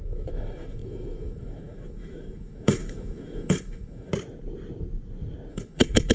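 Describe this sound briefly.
Footsteps and camera handling while walking over grass, with scattered sharp clicks and snaps of airsoft shots and BB hits around the field.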